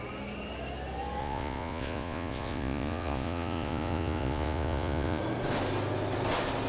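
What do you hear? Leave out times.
City bus under way, heard from inside the passenger cabin.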